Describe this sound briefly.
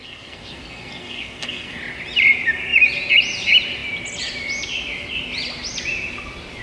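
Songbird chirping ambience.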